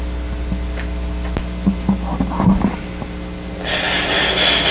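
Steady low electrical hum with a few light clicks and knocks from handling the layout's controls; about four seconds in, a steady hiss comes up.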